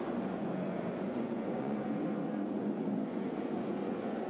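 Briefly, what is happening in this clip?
Several auto race motorcycles racing around the track together, their engines making a loud, steady drone with no let-up.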